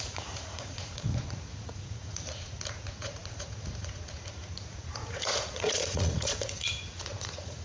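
Hard plastic toys knocking and clattering on a tiled floor as a toddler handles them: scattered light clicks, then a cluster of sharper, louder clacks a little past halfway.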